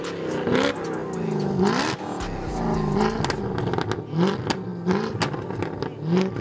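Straight-piped Jaguar F-Type engine being revved over and over in short blips, each a quick rise in pitch, with sharp pops from the exhaust between the revs.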